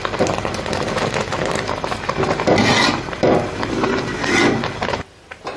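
Metal spoon stirring and scraping through thick rice kheer in a steel pot as it is cooked down thicker, with a few louder scrapes about two and a half seconds in.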